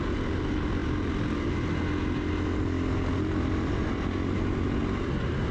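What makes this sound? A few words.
motorcycle engine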